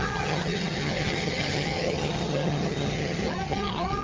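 Several women's voices talking over one another in a small gathering, with a steady low rumble underneath; a loud voice starts up again near the end.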